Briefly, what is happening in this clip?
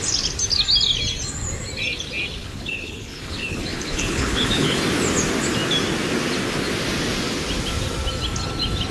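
Birds chirping and calling now and then over a steady wash of water.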